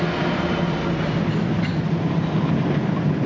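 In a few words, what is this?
freight train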